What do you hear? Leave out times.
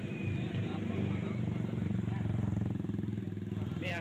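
Motorcycle engine running steadily close by, with people talking over it.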